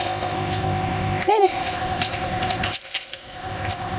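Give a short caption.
Plastic toy telephone clicking and knocking as a baby grabs and pulls it about.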